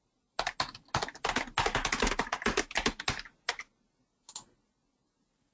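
Typing on a computer keyboard: a quick run of keystrokes starting about half a second in and lasting about three seconds, then a single click about four and a half seconds in.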